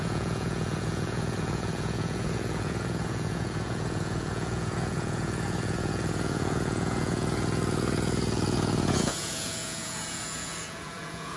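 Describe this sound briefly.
Atlas Copco XAH 236 portable diesel air compressor running steadily while an Epiroc Airroc D35 pneumatic crawler drill bores into rock.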